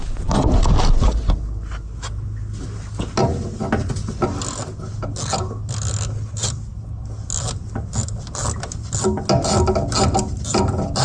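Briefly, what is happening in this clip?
Hand ratchet wrench clicking in a long run of quick strokes as fasteners are turned in a tractor's engine bay.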